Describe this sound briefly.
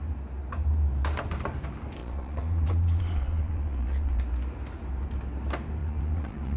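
Plastic rear cover and retaining clips of an HP Pavilion 23 all-in-one computer clicking, knocking and creaking as they are pried apart by hand and with a pry tool, over a low rumble of handling.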